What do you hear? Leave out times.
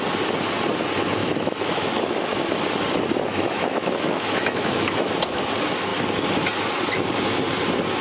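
International DT466 inline-six turbo diesel of a work truck running steadily at a constant speed.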